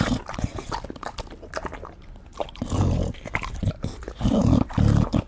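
English bulldog eating a chunk of watermelon close to the microphone: wet chewing and licking with many small clicks, and louder noisy breaths about three seconds in and again around five seconds.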